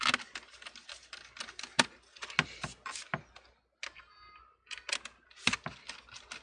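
Small screws being driven into a laptop's bottom cover with a precision screwdriver: irregular sharp clicks and taps of the bit, the driver and the hands on the case.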